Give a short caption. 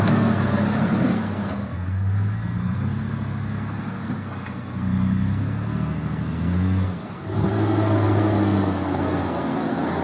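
Toyota Land Cruiser 80 series engine revving up and down under load while climbing a steep, slippery clay and rock track, in several stretches of rising and falling revs.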